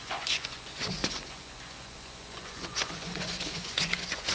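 Scattered paper rustling and small desk clicks in a quiet room, a few brief rustles spread through a lull, the busiest stretch near the end.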